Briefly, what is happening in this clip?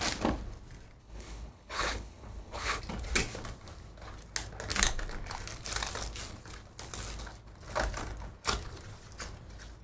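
Cardboard trading-card box being torn open by hand, in short irregular bursts of ripping and rustling card stock, with crinkling of the foil pack wrapper inside.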